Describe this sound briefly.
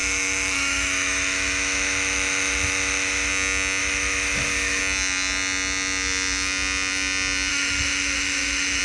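Bevel Pro hair clipper running steadily, plugged in on its charging cord on its first run out of the box.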